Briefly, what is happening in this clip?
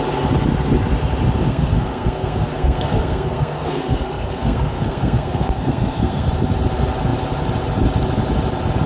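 Milling machine spindle running with a steady motor hum.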